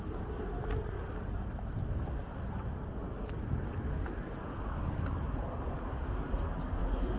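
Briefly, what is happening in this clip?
Street traffic noise.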